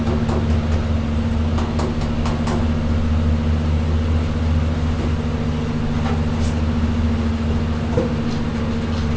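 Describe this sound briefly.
Steady low mechanical drone with a constant pitch. Scattered light knocks and squeaks sound over it.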